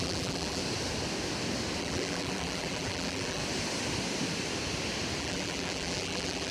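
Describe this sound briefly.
Ocean surf breaking on a sandy beach: a steady rush of waves that swells and eases slowly.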